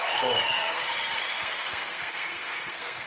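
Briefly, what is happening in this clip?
Audience applauding, the clapping slowly dying away.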